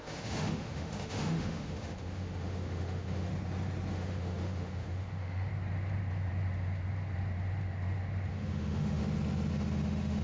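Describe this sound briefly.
Stroked 498-cubic-inch Ford 427 FE top-oiler V8 running on an engine dyno: it idles steadily.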